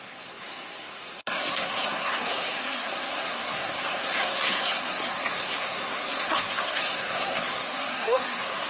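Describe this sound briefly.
Shallow rocky stream running steadily, with a few short splashes from hands working in the water.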